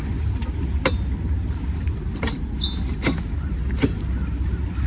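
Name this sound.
boat engine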